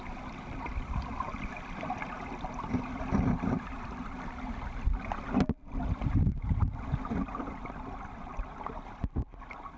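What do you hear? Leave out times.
River current heard from a camera held underwater.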